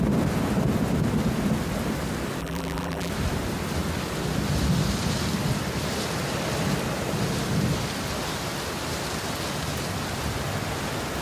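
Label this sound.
thunderstorm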